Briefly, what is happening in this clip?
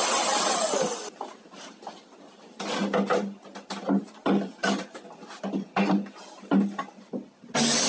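A circular saw winding down after a cut.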